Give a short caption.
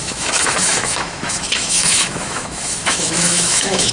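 Rustling and rubbing noises with scattered clicks.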